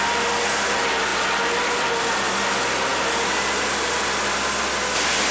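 Wheel loader's diesel engine running steadily under load, with a faint steady whine over its hum as the forks hold a stack of sawn lumber.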